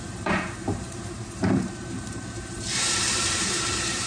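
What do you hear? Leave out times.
Onion, potatoes and tomato sauce frying in oil in a pot.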